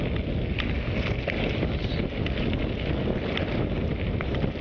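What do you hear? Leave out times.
Mountain bike ridden fast over a gravel track: steady wind rumble on the camera microphone with the tyres crunching and the bike rattling over loose stones.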